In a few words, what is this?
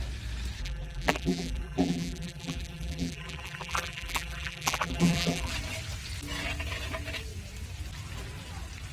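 frying pan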